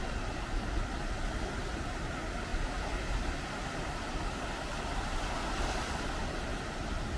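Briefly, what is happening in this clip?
Baltic Sea surf washing onto a sandy beach.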